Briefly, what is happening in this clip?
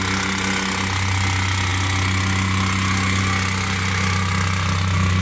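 Petrol vibratory plate compactor running steadily, its small engine and vibrating plate giving a constant low hum as it compacts the base for paving slabs.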